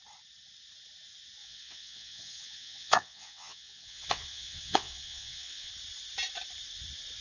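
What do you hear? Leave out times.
Steady high-pitched insect chorus.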